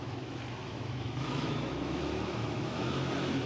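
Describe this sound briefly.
Off-road motorcycle engines running and revving.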